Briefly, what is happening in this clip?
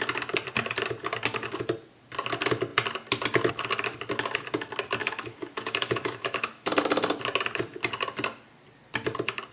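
Fast touch-typing at about 80 words a minute on a custom 65% mechanical keyboard with Gateron Brown tactile switches and XDA-profile dye-sub keycaps: a dense, continuous clatter of keystrokes, broken by a few short pauses.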